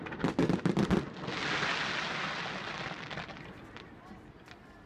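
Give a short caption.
Fireworks display: a rapid, dense string of bangs and crackles from comets and small shells, with heavier booms several times.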